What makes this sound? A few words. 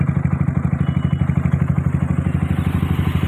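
motorcycle engine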